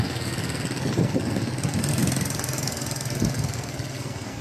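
Engine of a motor vehicle running slowly close by, a steady low hum with uneven low pulses that swells in the middle and then eases off.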